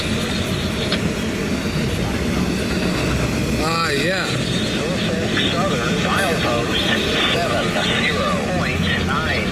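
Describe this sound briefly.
Double-stack intermodal container train rolling past close by: a steady rumble and clatter of the railcar wheels on the rails.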